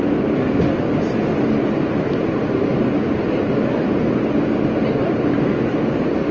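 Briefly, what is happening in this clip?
Steady rumble of an Alstom R160A New York City subway train on the track, heard from inside the car, with a few faint light ticks over it.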